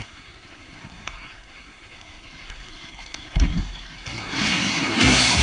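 Suzuki quad's engine running quietly at low throttle, then opened up with a sudden loud surge just past halfway. It keeps revving near the end, the pitch rising and falling in repeated sweeps.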